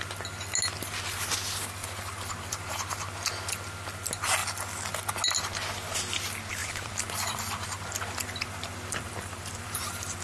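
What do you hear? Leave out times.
Close-up eating sounds: a person chews and bites into a braised chicken drumstick, with scattered small clicks and wet mouth noises. Several sharper clicks come from the chopsticks tapping on the plate.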